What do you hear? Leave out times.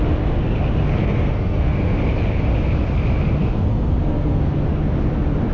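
Loud, steady wind rushing over the microphone in BASE-jump tracksuit flight, with a faint high whistle that comes and goes.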